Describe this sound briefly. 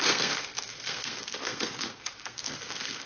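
Plastic packaging crinkling as lash cases in plastic bags are handled and pulled out.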